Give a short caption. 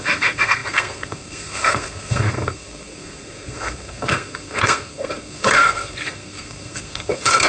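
Plastic and cardboard packaging of a tempered glass screen protector handled and opened by hand: bursts of scraping and rustling with several sharp clicks.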